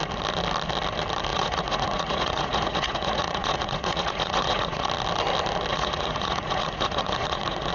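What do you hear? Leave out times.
Bicycle tyres rolling over a crushed-gravel trail: a steady, gritty crunching and crackling noise.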